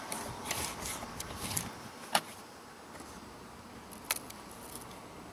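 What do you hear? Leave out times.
Cardboard box being opened by hand.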